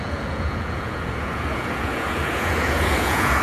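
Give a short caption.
Low-floor articulated tram passing.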